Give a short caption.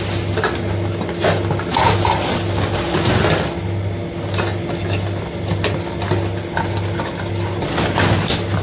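Plastic wrapping rustling as the wire grilles and plastic blade of a floor fan are unpacked and handled, with scattered clicks and knocks of the parts.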